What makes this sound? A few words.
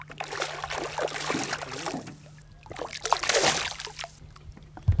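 water splashing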